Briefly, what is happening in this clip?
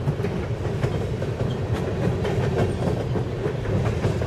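Freight train's open-top hopper cars rolling past close by: a steady rumble of steel wheels on rail with a continual clickety-clack of wheels clacking over the track.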